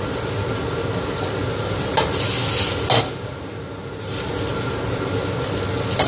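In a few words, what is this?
stir-frying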